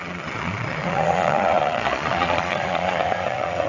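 Fishing boat's engine revving up about a second in as the boat drives through the surf onto the beach, then its pitch slowly falling as it eases off, over the wash of breaking waves.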